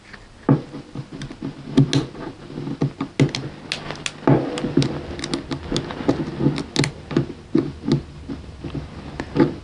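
Irregular metal clicks, taps and scrapes of a lock pick and tension wrench working the pins in the keyway of a small brass padlock, starting about a second in.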